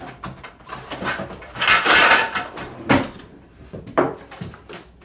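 Rummaging through a desk drawer: scattered knocks and clatter of objects being moved, with a louder scraping noise about one and a half seconds in that lasts about half a second, then a few single sharp knocks.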